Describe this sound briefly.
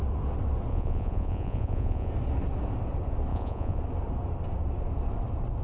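Cabin noise of a taxi at highway speed: a loud, steady low rumble of engine and tyres on the road.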